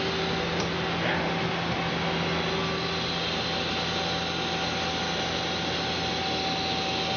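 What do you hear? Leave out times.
Mazak QTN-250MSY II CNC turning centre running under power.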